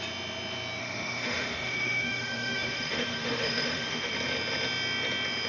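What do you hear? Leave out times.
Old Dell desktop computer running while it boots into Windows XP: a steady hum from its fans and hard drive, with several thin high whines.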